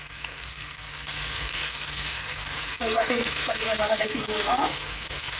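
Chopped small onions sizzling in hot ghee with whole spices in a frying pan as they are stirred. The sizzle starts faint and grows louder about a second in.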